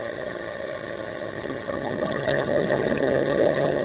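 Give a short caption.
A diver breathing underwater through a breathing regulator.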